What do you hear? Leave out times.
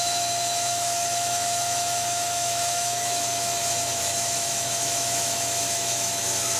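CNC-converted X2 mini mill's spindle running steadily under power, drilling an aluminium part, with a constant whine over a steady hiss.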